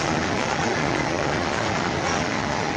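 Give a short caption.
Small electric kiddie-ride train running along its tubular metal track, with steady wheel-on-rail running noise.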